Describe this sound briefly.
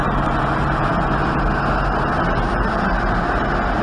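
Steady road and engine noise of a car driving at highway speed, heard from inside the cabin.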